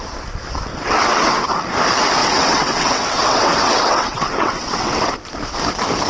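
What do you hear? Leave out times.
Skis carving down a groomed run, their edges scraping and hissing across the snow.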